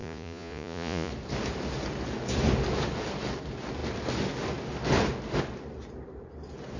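Silk saree fabric rustling and swishing as it is lifted, shaken out and spread by hand close to a clip-on microphone, in uneven swells, loudest about two and a half and five seconds in.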